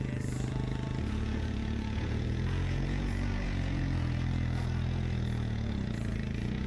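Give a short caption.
Quad bike engine running under load as it drives through a flooded field.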